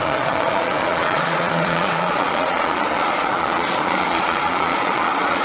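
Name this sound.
jet engine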